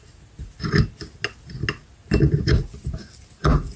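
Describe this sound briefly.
Irregular small clicks and knocks as the spool of a Penn Spinfisher 550SS spinning reel is fitted back onto the reel by hand, the reel's parts tapping and seating against each other.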